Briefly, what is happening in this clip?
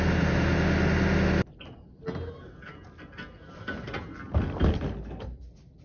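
Massey Ferguson loader tractor's diesel engine running steadily.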